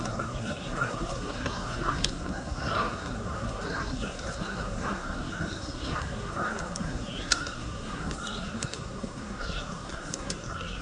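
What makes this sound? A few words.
birds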